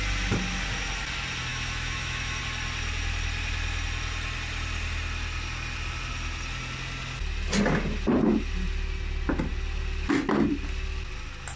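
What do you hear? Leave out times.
Hyundai Tiburon's 2.0-litre Beta II four-cylinder engine idling steadily just after a cold start. Several sharp knocks and clatters sound over it.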